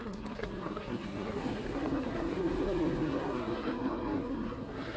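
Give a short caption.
Ibis Ripley mountain bike rolling fast down dirt singletrack: knobby tyres making a wavering hum on the hardpack, with wind rushing over the microphone.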